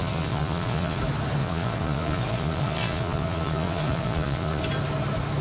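Steady low hum of a running motor or engine, with a faint thin tone above it that fades out near the end.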